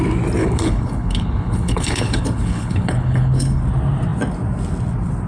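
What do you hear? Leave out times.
Hard plastic model kit parts being handled: sprues and fuselage halves clicking and tapping against each other and the cutting mat, in irregular clusters.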